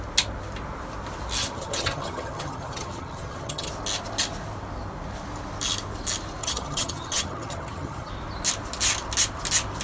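Ratchet clicking in short runs as the bolts of the second cam cover on a Toyota 4A-GE engine are undone. The clicks are scattered at first, then come several a second, quickest near the end.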